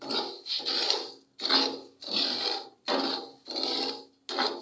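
Wooden spatula scraping dry granulated sugar across a coated frying pan: a gritty rasp with each stroke, about seven strokes in a steady rhythm. The sugar is still granular and only beginning to melt over low heat.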